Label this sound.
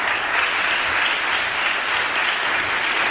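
applause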